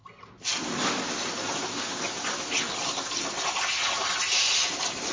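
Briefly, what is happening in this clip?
Plasma cutter torch firing on a CNC table.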